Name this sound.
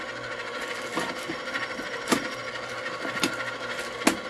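ice cream maker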